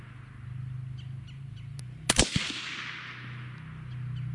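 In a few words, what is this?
rifle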